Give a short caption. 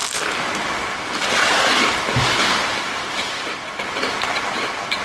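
A crisp puffed rice cake bitten and chewed close to the microphone.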